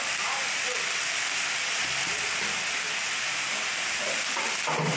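Chopped tomatoes frying in hot mustard oil in a steel wok: a steady sizzling hiss. One brief louder sound comes about five seconds in.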